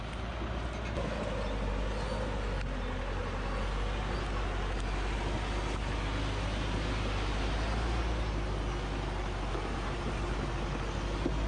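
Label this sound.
truck engine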